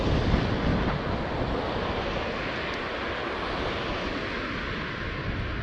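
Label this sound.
wind noise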